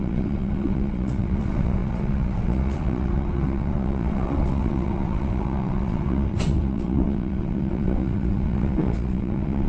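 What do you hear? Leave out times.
Argo Bromo Anggrek passenger train running along the track, heard from inside the carriage: a steady rumble of wheels on rail with a constant low hum and scattered light clicks.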